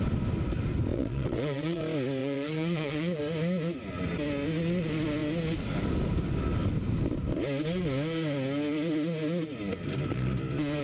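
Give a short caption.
Motocross bike engine revving hard, its pitch climbing and dropping over and over as the throttle is worked and gears change, heard up close from the rider's helmet camera.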